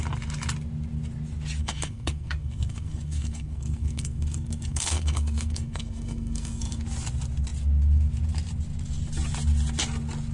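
Clear plastic bag crinkling and paper cards rustling as they are handled and pulled out of the bag, with a few sharper crackles, the loudest about halfway through and near the end. A steady low hum runs underneath.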